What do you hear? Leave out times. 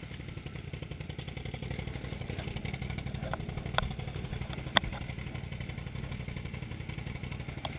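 Can-Am Outlander XMR 1000R ATV's V-twin engine idling steadily, with a few sharp knocks over it.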